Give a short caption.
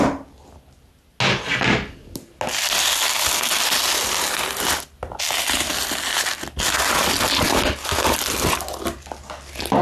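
Hands squeezing and kneading thick glittery slime mixed with soft pink add-ins, giving a run of crackly, tearing squishes in irregular bursts with short pauses.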